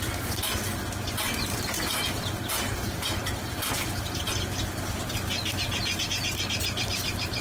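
Light clicks and taps of gloved hands and a small instrument working on a table, over a steady low hum. From about the middle on, a fast, high chirping trill comes in.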